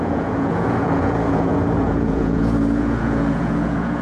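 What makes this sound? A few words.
car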